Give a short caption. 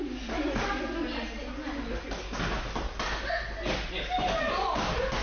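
Boxing gloves smacking against focus mitts in a repeated one-two punching drill, many sharp hits echoing in a large hall, with voices talking underneath.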